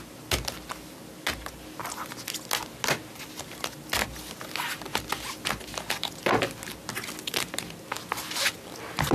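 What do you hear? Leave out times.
Trading cards and pack wrappers handled on a table: irregular clicks and taps, with short bursts of crinkling and tearing.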